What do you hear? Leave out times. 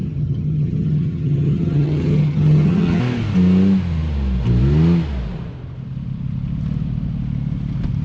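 Toyota Prado 120-series 4x4 engine revving up and down repeatedly while working over an off-road obstacle.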